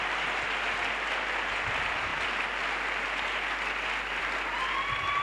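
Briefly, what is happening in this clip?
A large congregation applauding in a steady clap offering.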